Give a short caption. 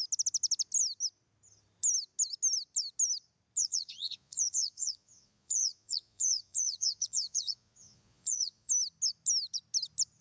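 Male buxtoni white-eye (pleci buxtoni) calling.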